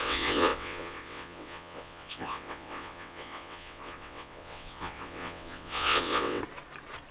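A person biting into and chewing slices of watermelon: one bite right at the start, quieter chewing with small clicks, then a second bite about five and a half seconds in.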